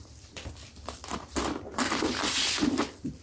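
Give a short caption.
Rustling and crinkling of the protective wrapping as it is worked along and pulled off a handbag's strap, with a few small clicks.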